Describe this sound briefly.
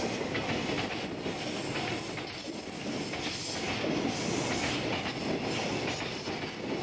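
Loaded container flatcars of a freight train rolling past on a curve: a steady clatter of wheels over rail joints, with high wheel squeals rising from the curve several times.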